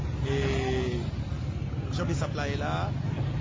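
Steady low rumble of a vehicle on the move, its road and engine noise continuous throughout.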